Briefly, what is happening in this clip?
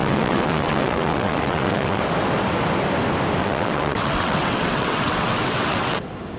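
Rushing mountain river water, a steady loud wash of noise.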